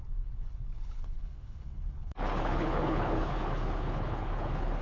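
Low rumble of the Scorpio N 4×4 driving on a rough mountain track. About two seconds in there is an abrupt cut, and then a loud, steady rush of water as the SUV fords a stream running over the track and gets washed by it.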